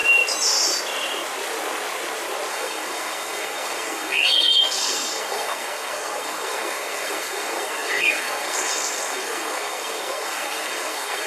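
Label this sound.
birdsong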